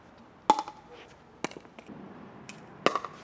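Pickleball paddles striking a plastic pickleball on serves: a sharp pop with a brief ring about half a second in and another near the end, with lighter clicks of the ball in between.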